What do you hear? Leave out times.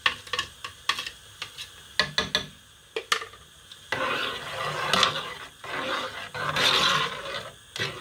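Blended pepper mix hitting warm oil in a pot.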